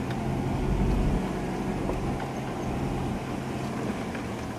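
Ford 4x4 driving slowly over a rough dirt track, heard from inside the cabin: a steady low engine hum with tyre and road noise, a low thud about a second in, and a few faint clicks and rattles.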